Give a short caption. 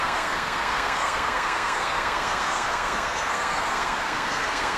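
Steady outdoor rushing background with small birds chirping, as a GWR autocoach train drifts in slowly and faintly, the loudness never rising.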